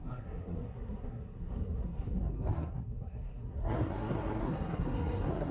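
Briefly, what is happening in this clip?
Wind buffeting the microphone of a camera on a paraglider in flight: a steady low rumble.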